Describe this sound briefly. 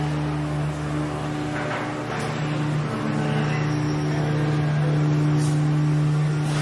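Loud, steady low machine hum with a few brief knocks.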